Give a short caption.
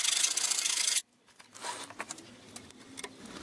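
Steel clamp bar being scraped with an abrasive, likely to clean the burrs from its freshly cut holes.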